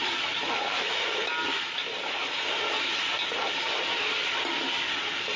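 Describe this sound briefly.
Spiced onion-tomato and chicken masala frying in oil in a pot: a steady sizzle while a spatula stirs it, with a few sharp clicks of the spatula against the pot.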